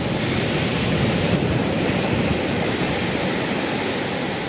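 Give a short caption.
Steady rushing noise of wind and sea water aboard a fishing boat at sea, mostly low in pitch.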